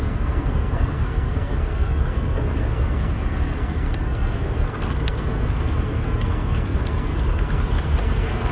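Steady low outdoor rumble of road traffic, with a few faint sharp clicks about five to six seconds in.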